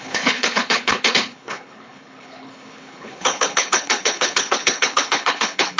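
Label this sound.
mechanical clicking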